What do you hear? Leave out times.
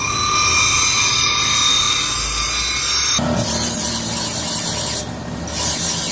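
A steel knife blade being ground on a spinning grinding wheel, giving a harsh, hissing grind.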